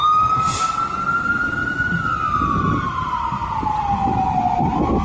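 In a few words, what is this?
siren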